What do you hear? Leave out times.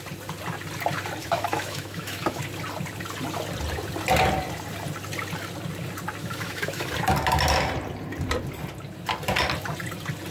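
Dishes being washed by hand under a running kitchen tap: water streams and splashes into a steel sink, with repeated clinks and knocks of bowls and utensils against each other and the sink, most frequent in the later part.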